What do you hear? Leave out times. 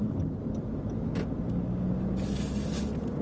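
Car driving, heard from inside the cabin: steady engine and road noise.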